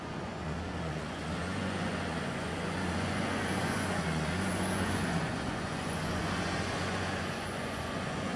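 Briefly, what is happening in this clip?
Heavy diesel dump trucks loaded with crushed concrete pulling away and driving past, their engines working under load with the engine note stepping in pitch.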